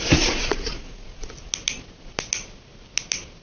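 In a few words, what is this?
button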